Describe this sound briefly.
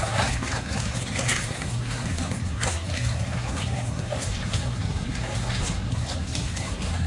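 Garden water feature trickling and splashing steadily, faint, with a low steady hum underneath.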